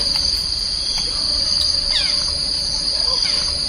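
Insects buzzing in a steady high-pitched drone, with a bird giving a few short chirps that slide downward, near the start and again about two seconds in.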